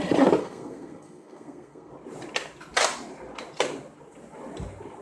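Three sharp plastic clacks within about a second, the middle one loudest, from a Nerf N-Strike Elite Disruptor dart blaster being primed and fired.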